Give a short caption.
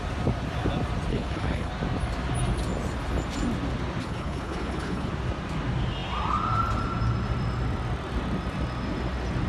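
City street traffic noise: a steady low rumble of passing vehicles.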